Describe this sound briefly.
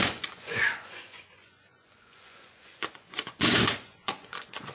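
Hand wrench tightening the flywheel bolts to torque.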